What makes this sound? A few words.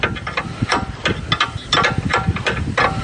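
ratchet spanner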